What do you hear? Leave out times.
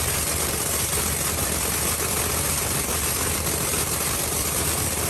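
Drag racing engine of a Pro 275 Camaro idling steadily.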